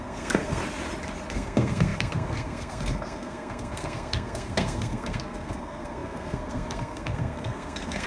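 Two Italian greyhounds scuffling in play: quick clicks and patter of paws and claws on the rug and floor, with a few soft thumps.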